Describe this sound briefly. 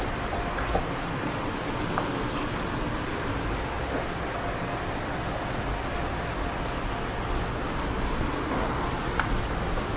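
Whiteboard being wiped clean with a duster: a soft, steady rubbing over a low steady hum.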